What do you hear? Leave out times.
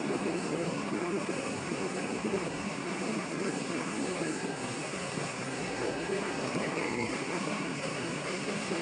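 Train of Silberling passenger coaches hauled by a DB class 110 electric locomotive rolling slowly past, a steady rumble of wheels on rail with a few brief high squeals as the coaches take the curve.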